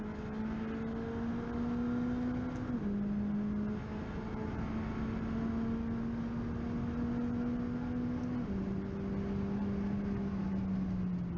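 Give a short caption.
McLaren 600LT's twin-turbo V8 heard from inside the cabin while driven hard on track. The engine note climbs slowly in pitch under acceleration and drops abruptly at each upshift, several times.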